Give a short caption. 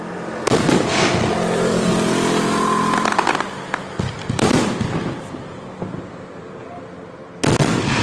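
Aerial fireworks shells bursting overhead.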